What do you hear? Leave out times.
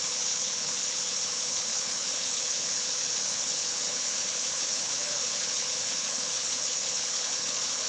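Engine of a 50-tonne truck-mounted crane running steadily while it holds a load on its boom, with a constant whine over the engine noise.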